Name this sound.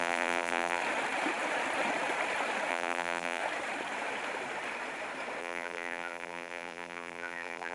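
stream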